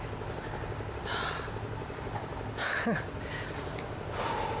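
A man breathing hard in a few loud breaths, the loudest one about three seconds in, a voiced sigh falling in pitch. He is winded from walking up a steep hill.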